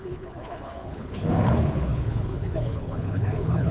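Porsche 911 S's air-cooled two-litre flat-six starting about one and a half seconds in, catching with a loud burst and then settling to a steady idle, with voices around it.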